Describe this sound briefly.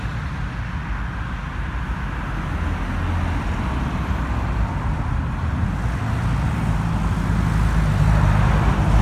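Road traffic passing on a main road: a steady stream of cars, each swelling and fading.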